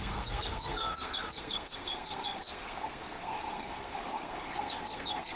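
A bird calling in quick runs of short, high notes, about five a second: one run of about two seconds, then another starting near the end, over faint forest ambience with a low steady hum.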